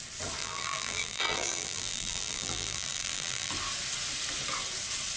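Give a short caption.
Butter, brown sugar and banana sauce sizzling in a skillet.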